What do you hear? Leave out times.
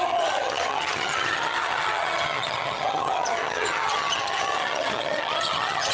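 Basketball game sound on a hardwood court: the ball dribbling and sneakers squeaking in short rising-and-falling chirps, with players and spectators calling out.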